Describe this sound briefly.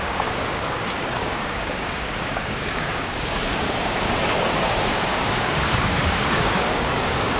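Small ocean waves breaking and washing up a sandy beach.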